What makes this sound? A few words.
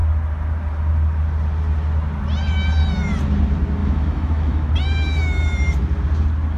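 cat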